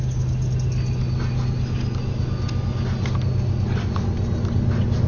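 A steady low hum, with faint short high chirps and ticks from small birds scattered over it.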